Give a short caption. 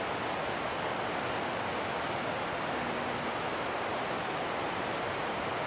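Steady, even rushing of running water, with no change in level throughout.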